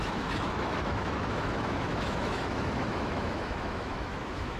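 Steady wind noise on the microphone over the wash of surf, with a few faint clicks.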